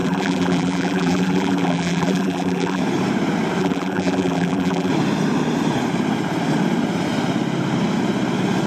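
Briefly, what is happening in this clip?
Several Black Hawk helicopters running on the ground together: a steady, loud rush of rotor and turbine noise, with a layered engine whine that wavers slightly in pitch.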